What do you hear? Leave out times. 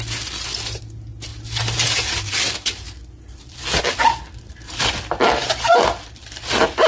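Plastic cling wrap being pulled, torn and crinkled as it is stretched over a mixing bowl and pressed down around the rim. It comes as many short, irregular crackles.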